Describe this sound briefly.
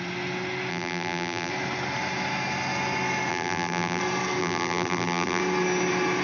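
Motor grader's diesel engine running steadily under load while it grades a gravel road.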